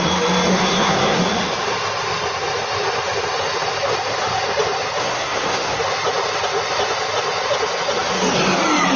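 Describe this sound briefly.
REMS Cento electric pipe cutter running with a REMS REC 28-108 pipe end deburring cone, driven by its cutter wheel, removing the inner burr from a metal pipe held against the spinning cone.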